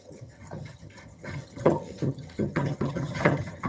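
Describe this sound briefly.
Alabai (Central Asian Shepherd) puppies eating from metal pans.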